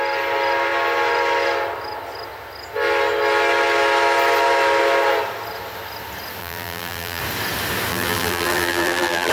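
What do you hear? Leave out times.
Amtrak GE P42DC diesel locomotive sounding its horn for a grade crossing: a series of long blasts with a few shorter breaks, over a crossing bell ringing steadily.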